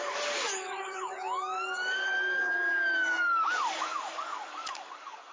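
An emergency-vehicle siren. About a second in it gives one long wail that rises, holds and falls, then switches to a fast up-and-down yelp of about three cycles a second, fading out near the end.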